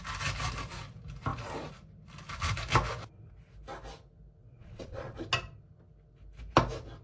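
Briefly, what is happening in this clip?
Chopsticks clicking and scraping against a ceramic bowl as flour and water are stirred together.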